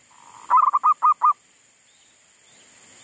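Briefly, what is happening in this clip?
Caged decoy zebra dove (perkutut) cooing.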